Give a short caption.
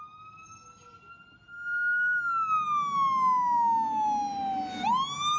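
Fire engine's siren wailing.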